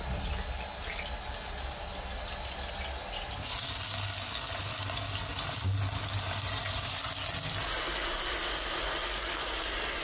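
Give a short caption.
Loud cooking hiss, like food sizzling in hot oil or steam escaping.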